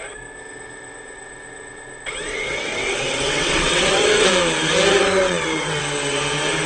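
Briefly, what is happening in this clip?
Quadcopter drone's electric motors and propellers.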